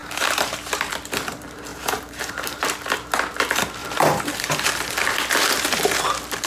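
Plastic poly mailer bag crinkling as it is snipped open with scissors and pulled apart by hand, in irregular crackles and small clicks, with one sharper clack about halfway through.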